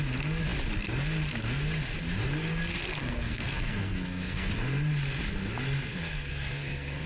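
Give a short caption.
Jet ski engine running at speed.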